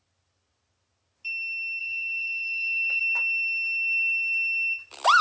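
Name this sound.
leak alarm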